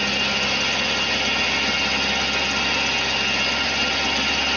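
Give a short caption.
Vertical milling machine running steadily, taking a light cut on a connecting rod.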